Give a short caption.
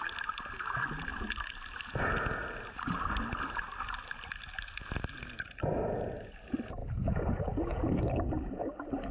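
Seawater gurgling and sloshing around a submerged action camera, muffled and uneven, with bubbles, as a snorkeller swims.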